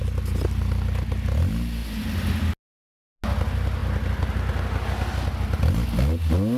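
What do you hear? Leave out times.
Mk1 VW Golf's 1.3-litre eight-valve carburetted four-cylinder engine, fitted with a 268 cam, Powerflow branch manifold and 50 mm stainless two-box exhaust.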